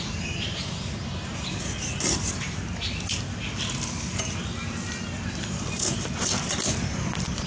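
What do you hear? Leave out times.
Scattered short wet clicks and smacks of raw fish flesh being handled and cut against a bonti's curved blade.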